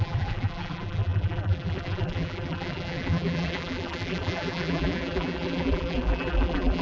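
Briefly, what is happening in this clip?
CN freight train approaching and passing.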